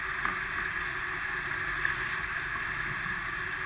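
Spice-paste liquid boiling in a wok with palm sugar stirred in, a steady bubbling hiss. Two light clicks come about half a second and two seconds in.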